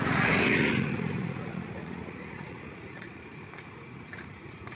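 A motor vehicle passing close by on the road: its engine and tyre noise swell to a peak about half a second in, then fade away over the next few seconds.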